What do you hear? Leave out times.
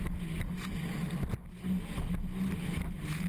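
Sea-Doo 255 personal watercraft's supercharged three-cylinder Rotax engine running steadily.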